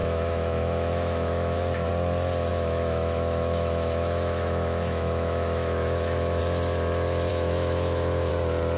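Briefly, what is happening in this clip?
Backpack brush cutter's engine running at steady high speed as its 45 cm blade cuts through tall cogon grass, the engine note wavering slightly under load.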